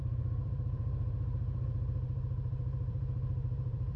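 Yamaha NMAX V2 scooter's single-cylinder four-stroke engine idling steadily at standstill, with an even, quick pulse. It runs with the genuine crankshaft position sensor refitted and the stock ECU map restored, the fault cured.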